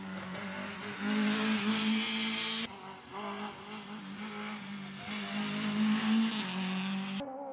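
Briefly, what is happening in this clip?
Rally car engine running hard at high revs, its pitch climbing and dipping through gear changes.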